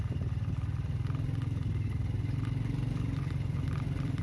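Small motorcycle engine running at low speed over a rough gravel track. Short clatters and knocks come from stones and the bike rattling over the bumps.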